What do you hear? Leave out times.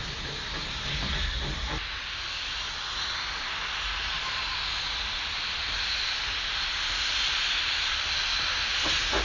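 Small tank steam locomotive venting steam with a loud, steady hiss.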